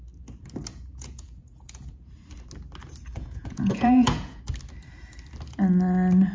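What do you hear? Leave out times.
Scattered light clicks and taps of a plastic squeegee and fingertips on a cutting mat and a rhinestone template, at an uneven pace like slow typing.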